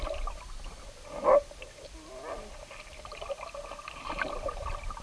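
Muffled underwater sound of a Doberman paddling and diving in a swimming pool: water churning and bubbling, with a few louder surges.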